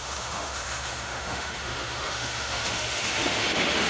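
Battery-powered Traxxas RC car driving up a slope over dry leaves and grass, its electric motor and tyres growing louder as it comes close near the end.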